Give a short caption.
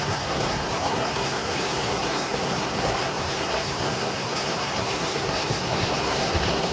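A small waterfall pours into a rock pool while the stream ripples over a shallow rock ledge, a steady, even rush and splash of running water.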